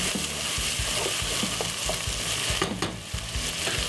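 Chopped white onion, spring onion, garlic and ginger sizzling in hot oil in a pot, with a wooden spoon stirring and scraping through them; two sharp knocks come about three seconds in.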